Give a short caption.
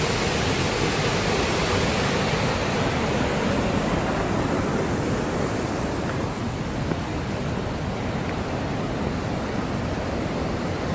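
Steady rushing of the Temperance River pouring through its narrow rock gorge, a constant roar of white water.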